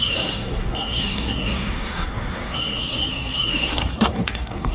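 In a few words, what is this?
bird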